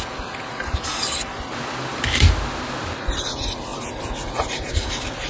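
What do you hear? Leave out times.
Clear plastic wrapping crinkling as a keyboard-kit part is unwrapped by hand, with four dull knocks of parts being put down on a desk mat; the knocks are the loudest sounds.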